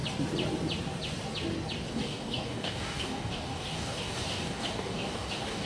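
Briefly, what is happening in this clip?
Insects calling outdoors: a rapid, even pulsing chirr that runs on over a steady background hiss.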